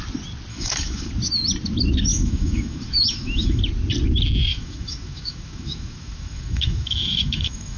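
Birds chirping in short, quick calls over a gusty low rumble of wind on the microphone, with a steady high insect drone behind and a sharp click about half a second in.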